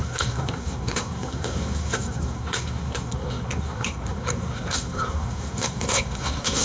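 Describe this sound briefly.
Close-miked eating of duck barbecue: chewing and biting.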